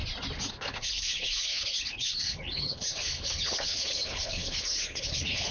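Pigeons bathing in shallow plastic water basins: scratchy splashing and shuffling with scattered small clicks, among bird chirps and pigeon coos.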